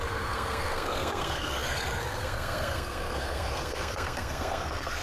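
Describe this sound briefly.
Electric radio-controlled truck driving around a concrete bowl, its motor whining up and down in pitch as it speeds up and slows. A few sharp clacks come as it lands or strikes the concrete.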